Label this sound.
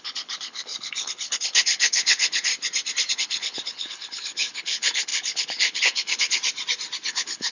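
pencil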